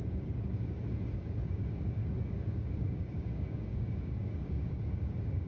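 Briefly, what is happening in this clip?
Jet airliner engines at takeoff thrust, heard from inside the cabin as a loud, steady low roar during the takeoff run and climb-out.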